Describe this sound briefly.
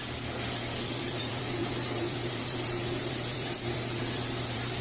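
Jackson Conserver XL-E commercial dishwasher running its wash cycle.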